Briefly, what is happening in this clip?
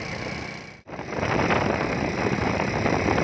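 Small motorcycle engine running as the bike rides along a rough dirt lane.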